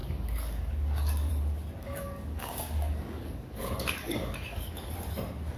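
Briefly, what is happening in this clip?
Spoons clinking and scraping against plates and bowls as several people eat, in short irregular clicks.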